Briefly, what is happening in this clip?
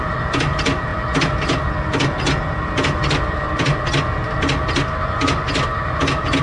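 FarmDroid FD20 solar-powered field robot running along the crop rows.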